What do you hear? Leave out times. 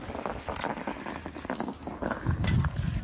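A rock scraping and knocking along asphalt as a Border Collie pushes it with her nose, in scattered short scrapes and clicks.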